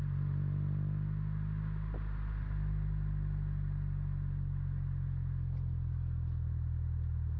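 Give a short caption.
1992 Honda Civic EG5's D16Z6 1.6-litre SOHC VTEC four-cylinder heard at the tailpipe through the stock exhaust and a Magnaflow muffler while driving.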